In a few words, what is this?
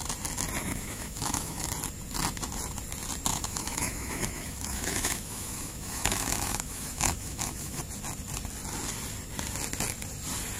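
scratching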